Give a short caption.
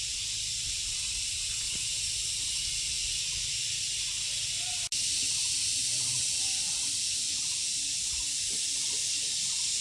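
Steady, high-pitched, unbroken chorus of insects.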